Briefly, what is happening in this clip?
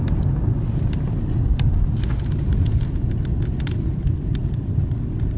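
Wood fire burning in a fireplace.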